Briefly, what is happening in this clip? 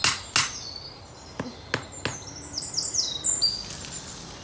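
A large chopping knife knocking a wooden stake into the ground.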